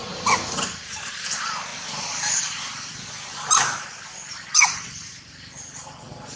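Short, high squeaks from a baby macaque: a soft one near the start and two sharper, louder ones past the middle, the last sliding down in pitch. Faint low rustling runs underneath.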